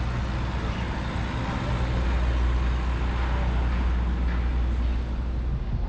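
City street traffic noise with a steady low rumble, recorded from a moving scooter.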